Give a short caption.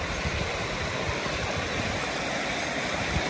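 River water spilling steadily over a small concrete weir, an even rushing hiss.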